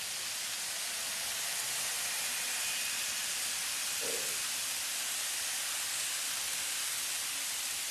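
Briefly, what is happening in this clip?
Several N scale model trains running on Kato Unitrack: a steady whirring hiss of small motors and metal wheels rolling on the rails, with a faint thin whine now and then.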